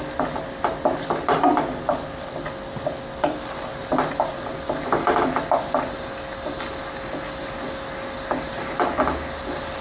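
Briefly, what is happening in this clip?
Wooden spatula stirring and scraping a thick spice paste around a non-stick frying pan, in irregular runs of short strokes, over a faint steady sizzle of the masala frying in oil with its ground spices just added.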